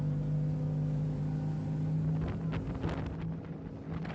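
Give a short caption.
Motorboat engine running steadily at high speed as the boat planes.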